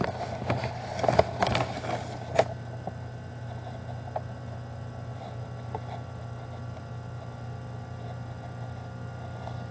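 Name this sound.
hand movements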